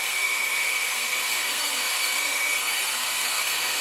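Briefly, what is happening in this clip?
Electrolux Ergorapido Li-21 cordless stick vacuum running steadily: an even airy hiss with a thin high whine.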